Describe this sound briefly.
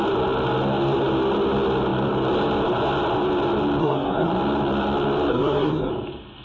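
High-pressure drain jetter's engine and pump running steadily.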